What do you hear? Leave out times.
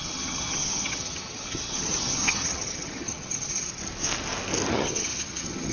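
Long acrylic nails scratching through a man's beard close to the microphone.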